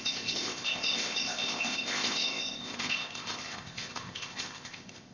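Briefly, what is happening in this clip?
Frozen berries dropping into a glass pitcher, clattering and clinking against ice cubes and the glass in quick irregular clicks.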